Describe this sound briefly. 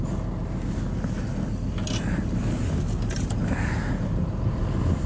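A fishing boat's engine running steadily as a low, even drone, with a few sharp clicks and knocks scattered over it.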